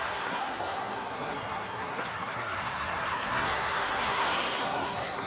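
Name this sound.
traffic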